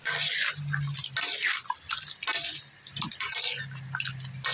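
Two utensils stirring chunks of catfish and vegetables in a sauce in a metal wok: irregular wet slopping and squelching, with a few sharp clicks of metal on the pan.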